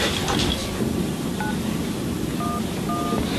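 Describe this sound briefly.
iPhone keypad tones dialing 9-1-1: three short two-tone beeps.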